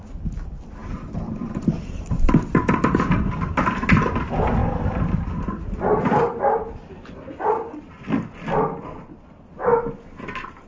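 A pack of large dogs scuffling over a ball toy, with a few sharp knocks early on, then short barks and whines in bursts about once a second through the second half.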